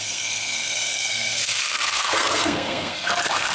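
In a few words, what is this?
underwater thruster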